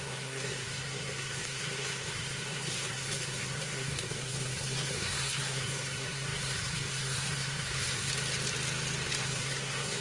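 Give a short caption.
OREC Rabbit Mower RM951 ride-on brush mower's engine running steadily under load as the mower climbs a steep grassy slope.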